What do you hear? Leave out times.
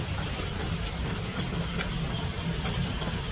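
A small hand rake scraping and tapping on a metal street-drain grate, heard as scattered sharp clicks over a steady low rumble.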